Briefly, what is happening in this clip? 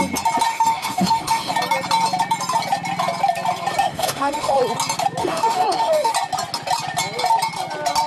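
Many cowbells worn on costumes jangling and clanking continuously as the wearers walk, with voices in the crowd.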